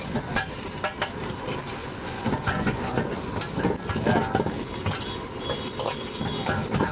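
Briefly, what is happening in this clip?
Egg noodles sizzling in a steel wok, a metal ladle scraping and clinking against the pan again and again as they are stir-fried.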